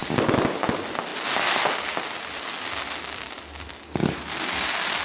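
Fireworks display: several sharp bangs of bursting shells, each followed by a spell of crackling noise. It eases off about three seconds in, then picks up again with more bangs near the end.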